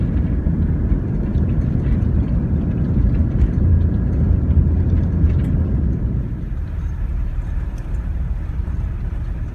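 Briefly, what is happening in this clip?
Cabin noise inside a moving vehicle: a steady low rumble of engine and tyres on the road.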